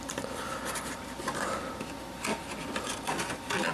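Cardboard flaps of a Pokémon card booster box being folded and handled: soft rubbing and scraping with a few sharp taps, the loudest about two and a half seconds in and a small cluster near the end.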